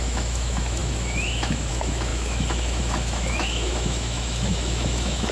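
Gray wolf licking ice cream from small cups in a metal pan, with scattered soft clicks and taps. A steady insect buzz runs behind it, and a bird gives a short rising chirp twice.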